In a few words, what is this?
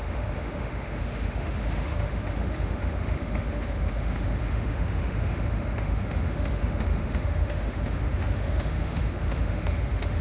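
vehicle engine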